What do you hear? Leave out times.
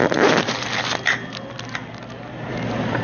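Handling noise at a table: faint rustling and crinkling.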